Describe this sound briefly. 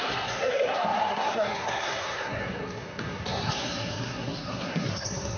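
Basketball game in a gym: a basketball bouncing on the hardwood court with players and spectators shouting and chattering, echoing around the large hall.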